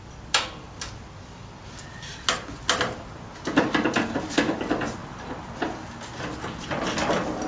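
Scattered sharp clicks and knocks, then a busier stretch of clatter and scraping, as a garden tractor's front wheel and steering spindle are handled and worked back into place.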